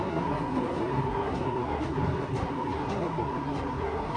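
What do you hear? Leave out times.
NGT D8DD low-floor tram running along street track, heard from the driver's cab.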